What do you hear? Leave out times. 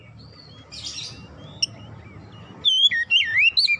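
Oriental magpie-robin singing.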